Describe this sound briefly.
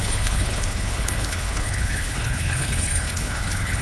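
Low, steady background rumble with scattered faint clicks.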